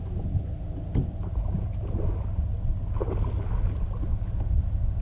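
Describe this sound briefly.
Wind rumbling on the microphone over water moving against a small boat's hull.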